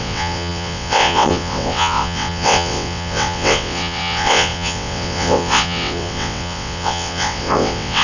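Pages of a paperback colouring book being turned by hand, each page giving a short, soft paper flick or snap, about one a second.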